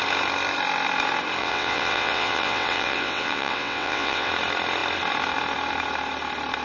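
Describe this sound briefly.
Go-kart's governor-removed Predator 212cc single-cylinder engine, fitted with a Mikuni VM22 carburettor, running under way.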